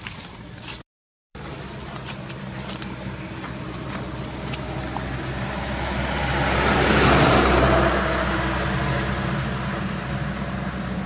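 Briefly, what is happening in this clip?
Steady outdoor background of a low engine hum under a constant high-pitched whine.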